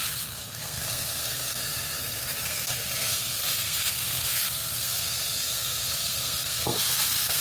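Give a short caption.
Thin-sliced beef brisket (chadolbaki) sizzling as it fries in a pan.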